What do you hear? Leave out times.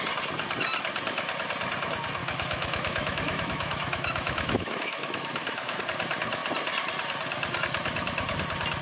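Old tractor engine running steadily under plowing, with a fast, even firing beat and now and then a sharp click.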